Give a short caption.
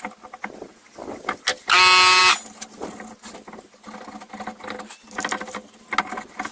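Close handling sounds of restoration work on a carved wooden piece: small scrapes, taps and rustles of hands, cloth and a spatula working wood filler into the carving.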